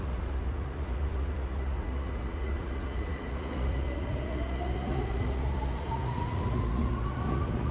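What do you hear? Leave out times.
Victoria line Underground train heard from inside the carriage, picking up speed.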